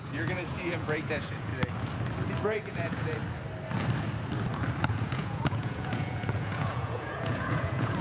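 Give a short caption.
Basketballs bouncing on a gym's hardwood floor, with indistinct voices in the background.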